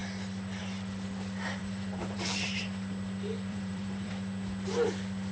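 Steady low electrical hum picked up by a webcam's built-in microphone, with a brief hiss about two and a half seconds in and a couple of short, faint squeaky voice sounds toward the end.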